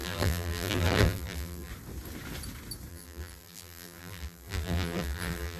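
Two sharp knocks close to the microphone, then soft rustling and shuffling of tent fabric and bedding as the phone is moved about inside a tent.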